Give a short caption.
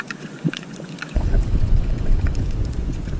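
Underwater reef ambience heard through the camera housing: a steady scatter of sharp clicks and crackles, typical of snapping shrimp.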